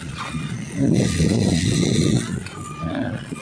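Wind buffeting the microphone in stormy weather, a low uneven rumble that surges into a louder hissing gust about a second in and eases off after two and a half seconds. A few faint short beeps sound near the end.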